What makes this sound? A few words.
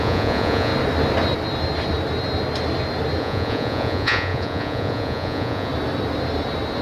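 gas burner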